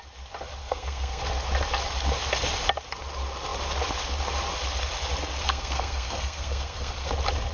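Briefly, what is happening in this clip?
Fat bike's wide tires rolling and crunching through dry fallen leaves on a forest trail, a continuous rustling noise, with a steady low rumble underneath.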